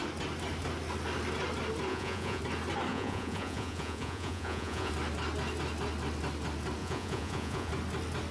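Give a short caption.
Hydraulic excavator's diesel engine running steadily under load as it digs and swings.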